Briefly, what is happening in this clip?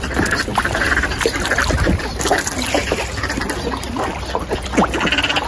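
A mixed flock of ducks, northern shovelers, northern pintails and common pochards among them, calling over and over in short calls.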